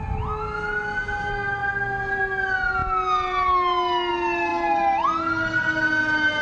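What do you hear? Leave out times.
Sirens wailing in a slow cycle. The pitch rises quickly, holds briefly.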